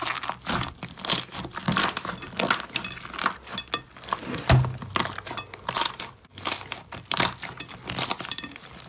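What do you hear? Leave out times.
Hands kneading and pressing a large mass of pink fluffy slime, giving a dense, irregular crackling.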